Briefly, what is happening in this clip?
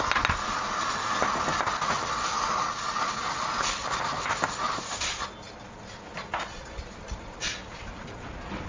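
Crackling hiss of stick (arc) welding as a steel ring is tacked onto square steel tubing, with short metallic clicks from handling the pieces.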